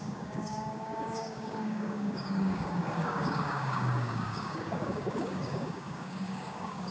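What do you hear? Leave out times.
Sports car engine heard from trackside as the car laps the circuit: it revs up through the gears, drops in pitch as it slows for a corner.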